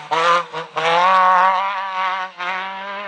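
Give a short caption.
Off-road race buggy engine growing louder as it approaches at speed.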